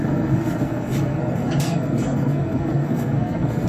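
Steady low hum of a pellet smoker's fan running with the lid open, with a few faint crinkles and ticks from the aluminium foil wrapping the ribs as it is handled.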